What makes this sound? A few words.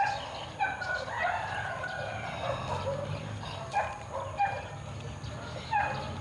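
animal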